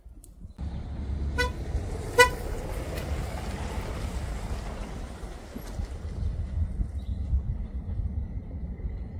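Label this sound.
car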